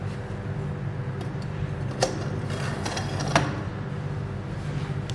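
Two sharp metallic clicks, a little over a second apart, as an aluminium wheelchair hitch bracket is set onto the wheelchair frame, with a few fainter ticks, over a steady low hum.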